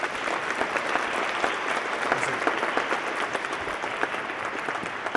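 Audience applauding, a dense, steady round of clapping from many hands.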